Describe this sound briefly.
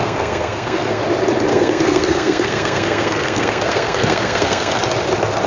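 HO-scale model train, a Fleischmann BR 39 steam locomotive with passenger coaches, running on the track with a steady rolling rumble and small clicks of wheels over rail joints.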